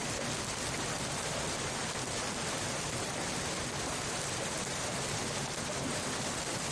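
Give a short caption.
Steady rain, an even hiss with scattered closer drops ticking here and there.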